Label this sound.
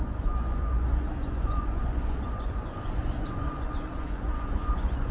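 reversing alarm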